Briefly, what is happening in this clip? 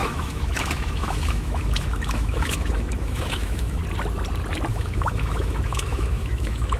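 Hands sloshing and splashing in shallow muddy water.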